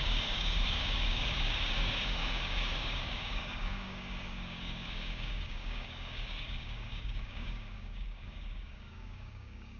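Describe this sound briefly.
Wind and road noise from a motorcycle riding on a wet road: a loud, steady rush with a heavy low rumble.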